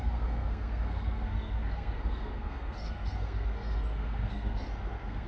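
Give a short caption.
Steady low rumble with a hiss of background noise, and a few faint high ticks.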